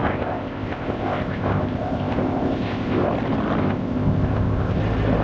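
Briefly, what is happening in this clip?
Mil Mi-14PŁ naval helicopter in flight: steady, loud rotor and twin turboshaft engine noise with a low hum.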